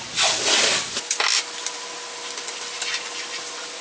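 Hands handling a fermentation heater strip and tape on a glass carboy: two short rustling scrapes, then a few light clicks and taps.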